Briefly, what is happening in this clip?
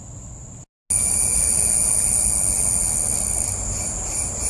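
Forest insects such as crickets or cicadas singing in a steady, high-pitched drone.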